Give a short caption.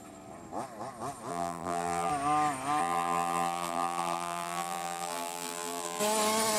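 The 29cc two-stroke gas engine of a 1/5-scale Nutech Mega Beetle RC buggy, fitted with a Jetpro tuned pipe, revving up and easing off in bursts on high-speed passes.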